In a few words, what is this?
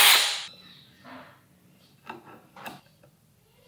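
cordless drill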